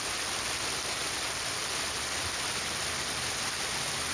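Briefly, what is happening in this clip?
Shallow creek water running over stones: a steady, even rush of water.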